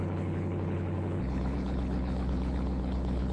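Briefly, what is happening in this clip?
Dodge Challenger R/T's 5.7-litre Hemi V8 idling steadily, heard close to the exhaust tips and from under the car.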